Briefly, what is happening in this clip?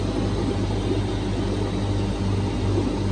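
Aquarium pump running: a steady low hum over an even hiss.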